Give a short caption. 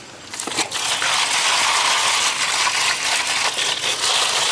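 Diving beetles being washed in a plastic colander over a metal basin of water.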